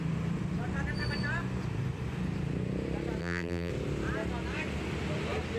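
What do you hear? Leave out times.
Mercedes-Benz intercity coach engine running as the bus turns through a junction.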